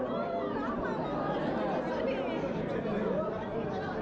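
Crowd chatter: many people talking at once in a large room, a dense steady babble of overlapping voices.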